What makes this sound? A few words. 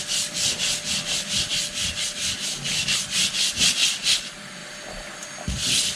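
scrubbing brush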